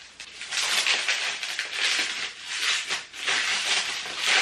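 Plastic packaging crinkling and rustling in irregular bursts as a small item is unwrapped by hand.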